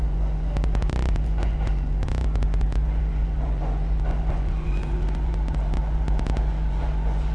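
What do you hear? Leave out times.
Inside an E217-series electric commuter train pulling into an underground station platform. A steady low running hum fills the car.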